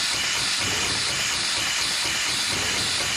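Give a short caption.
HIGHTEX 71008 heavy-duty pattern tacking machine running steadily as it sews a zigzag bar-tack through a thick rope, a fast run of needle strokes under a steady hiss.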